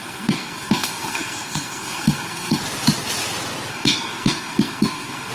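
A run of about eleven sharp knocks or taps, unevenly spaced, with a pause of about a second after the middle.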